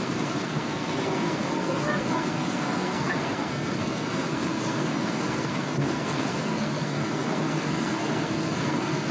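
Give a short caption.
Interior of a Class 323 electric multiple unit running at speed.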